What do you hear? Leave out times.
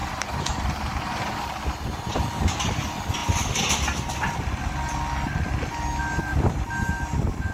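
Bobcat E26 mini excavator's diesel engine running as the machine tracks and swings.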